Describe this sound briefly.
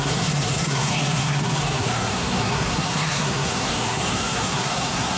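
A steady low mechanical hum.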